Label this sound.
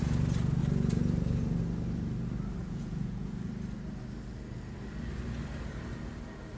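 motor vehicle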